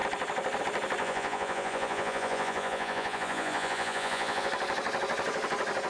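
Husky belt-driven air compressor running, its electric motor and piston pump chugging in a fast, steady pulse with the tank at about 100 psi. It keeps running instead of cutting out at the pressure switch, which the owner thinks might be down to a pinhole leak in the rusted tank.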